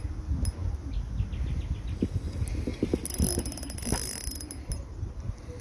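Fishing reel clicking, with a fast run of sharp clicks for about a second midway and fainter ticks before it, while a hooked carp bends the rod. A low rumble of wind on the microphone runs underneath.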